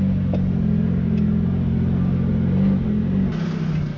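Vehicle engine running steadily while driving; about three and a half seconds in its note drops lower.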